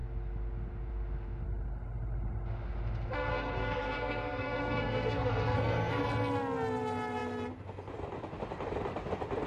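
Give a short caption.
A WDP4B diesel-electric locomotive (EMD 16-cylinder two-stroke engine) approaches with a steady engine hum.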